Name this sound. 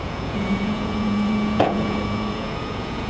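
vehicle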